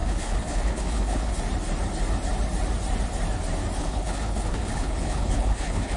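Steady low rumble and drone of a locomotive running, with no distinct beats or changes in pitch.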